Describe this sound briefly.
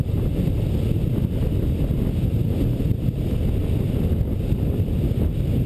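Wind from a hang glider's airspeed rushing over a wing-mounted camera's microphone: a loud, steady low rumble.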